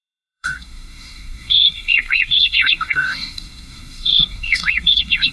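A small bird chirping: two runs of quick, sharply rising and falling notes, one about one and a half seconds in and another near the end, over a faint steady hum.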